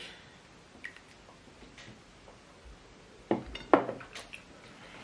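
Eating by hand at a table: fingers working soft fufu and soup in glass bowls, with scattered small clinks of glass. Two louder sharp sounds come about three and a half and four seconds in.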